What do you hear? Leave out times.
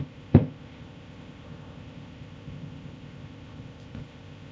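Tape being pulled off a roll and wrapped around a wire bundle, heard as scattered short crackles and taps.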